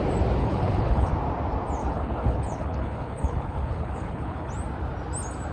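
Wind buffeting the microphone, a rough low rumble that rises and falls, with short high bird chirps scattered through it.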